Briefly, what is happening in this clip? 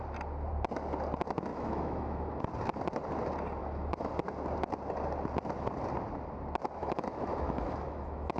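Aerial fireworks shells launching and bursting overhead in quick succession, a dense, continuous run of bangs and crackling with no pause.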